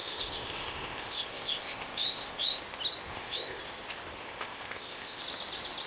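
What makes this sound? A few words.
birds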